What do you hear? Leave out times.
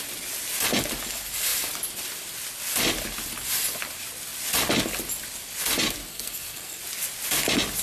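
Bundles of harvested rice struck against a hard surface to thresh them by hand.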